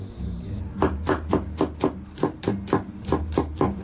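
Chinese cleaver chopping a Chinese leek into fine pieces on a bamboo cutting board. It is a quick run of about a dozen sharp knife strikes on the wood, roughly four a second, starting about a second in.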